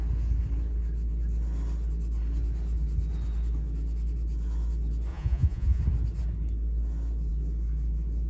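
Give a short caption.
Graphite pencil scratching and shading on paper, over a steady low hum.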